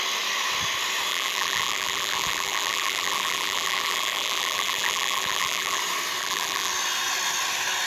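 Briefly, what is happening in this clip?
Corded electric chainsaw (METRO brand) starting at once and running steadily, its chain cutting through a log.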